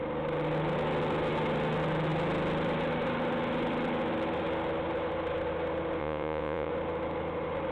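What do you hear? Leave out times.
Peterbilt semi truck's diesel engine running loud through straight-pipe exhausts while under way, its note stepping in pitch.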